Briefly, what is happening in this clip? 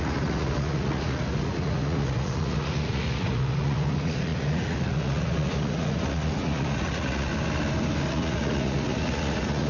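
Diesel engine of a Hino truck hauling a heavy generator set, running under load as the truck pulls through soft dirt.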